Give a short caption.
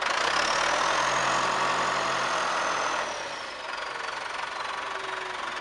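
Diesel engine of a John Deere tractor running under load as it pulls a chisel plow through the soil, its pitch sagging and rising again several times.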